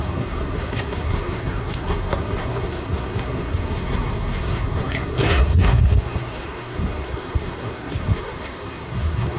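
Small stiff brush scrubbing dust off the plastic blades of an HP Victus 16 laptop's cooling fan, the bristles rubbing and flicking over the blades in light ticks. A louder rubbing scrape for about a second halfway through.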